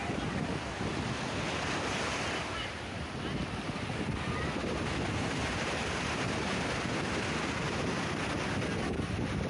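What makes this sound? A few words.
ocean waves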